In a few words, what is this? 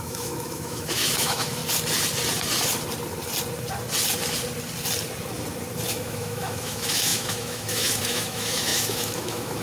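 chicken foraging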